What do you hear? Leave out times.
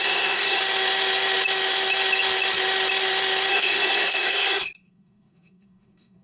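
Electric drill spinning a spring-loaded stone cylinder hone in the oiled cylinder bore of a Sea-Doo Spark engine block, with the motor running at a steady speed.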